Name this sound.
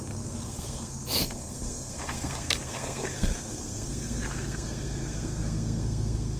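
boat motor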